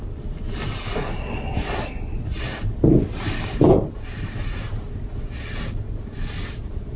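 A paper towel wiping a kitchen countertop in soft, repeated swishing strokes, with two short, louder sounds about three seconds in.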